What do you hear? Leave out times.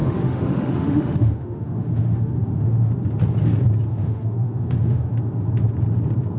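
Car on the move.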